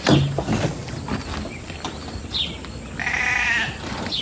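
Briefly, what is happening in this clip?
The pickup's door latch clicks and the door opens.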